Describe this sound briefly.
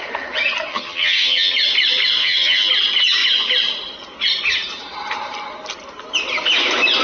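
Mixed wild birds calling.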